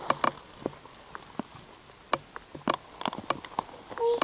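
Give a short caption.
Irregular sharp clicks and small snaps of dry twigs and needle litter being handled as a hand feels under a fallen log for a mushroom.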